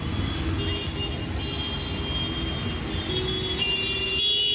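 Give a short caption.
Jammed city traffic heard from an auto-rickshaw.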